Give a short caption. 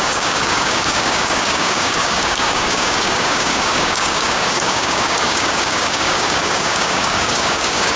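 Steady rain with scattered drop ticks, used as the masking track over which subliminal affirmations are laid.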